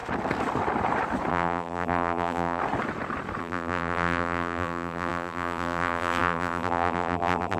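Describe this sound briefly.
Wind buffeting the microphone and the running noise of a moving passenger train's coaches, heard from an open coach door.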